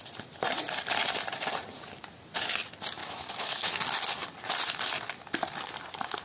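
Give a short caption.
Gift box being unpacked by hand.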